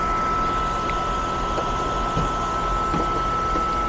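Steady whir and hiss of an electric space heater, a heat gun and a fan running together, with a thin steady high whine and a couple of faint ticks.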